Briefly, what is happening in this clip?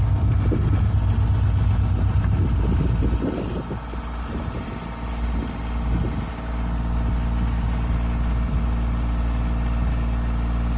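Engine idling steadily throughout.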